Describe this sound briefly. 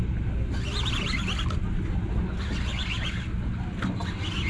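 Steady low hum of the boat's idling outboard motor with wind on the microphone, and short intermittent bursts of whirring as a fishing reel is cranked to bring up a heavy hooked fish.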